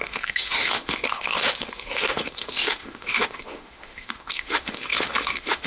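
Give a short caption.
Close-miked biting and chewing of a fried sausage dipped in cheese sauce, with crunching of the crisp skin.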